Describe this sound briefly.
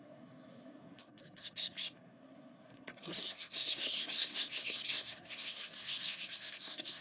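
Eurasian blue tit nestlings, 18 days old, calling from inside the nest box in a rapid, high-pitched begging chorus.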